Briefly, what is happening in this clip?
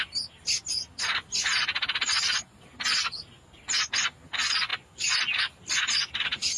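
Nestling songbirds begging: many short, high, hissy calls in quick bursts with brief gaps between them.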